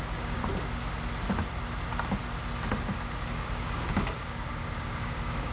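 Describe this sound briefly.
Dump truck's diesel engine running steadily, heard from inside the cab.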